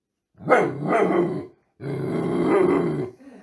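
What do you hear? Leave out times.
A series of recorded dogs barking, played one clip after another.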